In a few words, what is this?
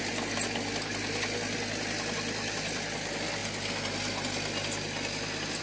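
bulldozer engine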